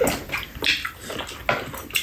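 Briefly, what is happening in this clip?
Noodles and broth being slurped and eaten from bowls, a string of short, irregular wet sounds.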